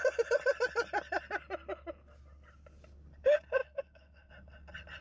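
People laughing: a quick run of 'ha-ha' bursts that fades over about two seconds, then a few more loud laughs about three and a half seconds in.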